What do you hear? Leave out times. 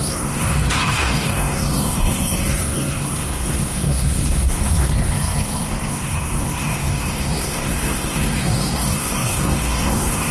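A JJRC 8HC toy drone's small electric motors and propellers give a high buzzing whine. Its pitch keeps wavering up and down as the throttle and distance change.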